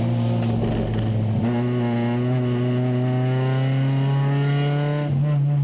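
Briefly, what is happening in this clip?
Chevrolet Chevy Superturismo race car's four-cylinder engine heard from inside the cabin, pulling hard with its pitch climbing over long stretches and dropping sharply four or so times as the driver shifts gear or lifts for corners.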